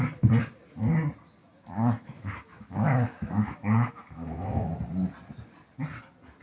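Two dogs wrestling, growling in many short repeated bursts, with a few sharp clicks between the growls.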